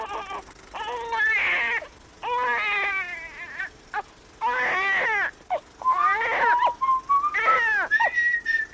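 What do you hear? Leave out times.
Soundtrack of short bursts of cries that bend up and down in pitch.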